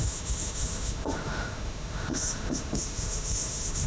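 Stylus writing on a tablet: faint, scratchy strokes come and go, with a few light taps.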